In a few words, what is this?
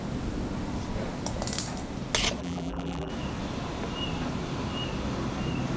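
clinks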